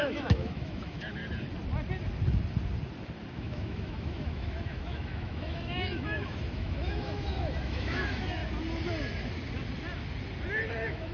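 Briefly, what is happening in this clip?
Wind buffeting the microphone with a steady low rumble, under distant shouts and calls from players on the pitch.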